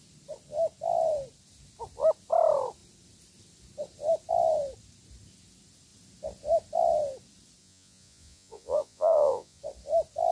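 Spotted dove cooing: four phrases, each of two or three short notes and a longer falling coo, spaced a couple of seconds apart.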